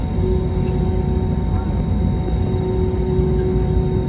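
Cabin noise inside an Airbus A321neo moving on the ground: a steady low engine rumble and hum with a held tone over it. There is no sign of power being added.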